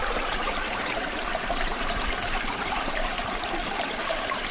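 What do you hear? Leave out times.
Crayons scratching back and forth on paper as a drawing is coloured in.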